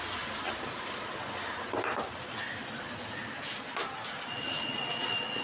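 Metal kitchen pots and utensils knocking and clinking on the stove. There is a quick double clank about two seconds in and a single clank about four seconds in, over a faint steady hiss.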